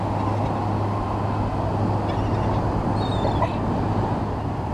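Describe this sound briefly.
Steady wash of ocean surf.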